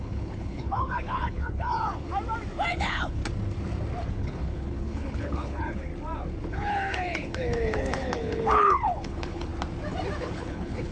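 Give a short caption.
Indistinct voices talking now and then over the steady low hum of a motorboat engine, with wind and water noise.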